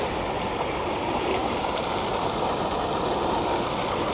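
Steady outdoor riverbank background noise: an even hiss with no distinct events.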